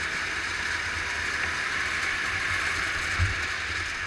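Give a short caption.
Go-kart engine running as the kart laps, heard from a camera mounted on the kart, with low rumbling knocks from the chassis shaking the camera.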